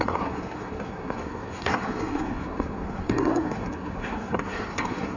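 A tennis rally on a clay court: four sharp racket-on-ball strikes, about a second and a half apart.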